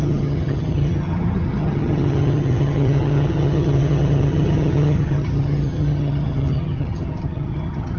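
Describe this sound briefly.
Straight-piped Freightliner Classic XL semi-truck engine pulling up through the gears of a manual transmission. The exhaust note rises in pitch with each pull and drops back at each of several gear changes, with a faint high whistle rising and falling along with it.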